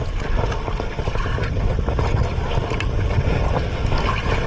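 Water sloshing against the hull of a small boat drifting at sea, with wind rumbling on the microphone. A single sharp click sounds about three seconds in.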